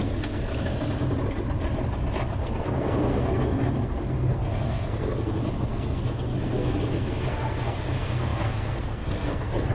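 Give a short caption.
Strong wind buffeting the microphone on a boat at sea: a steady, loud low rumble.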